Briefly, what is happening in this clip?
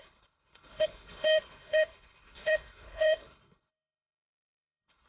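Metal detector giving about eight short, same-pitched beeps at irregular intervals.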